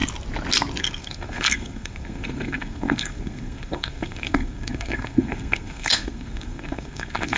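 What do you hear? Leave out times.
Hubba Bubba Max bubble gum being chewed close to a microphone: a steady run of mouth clicks and smacks.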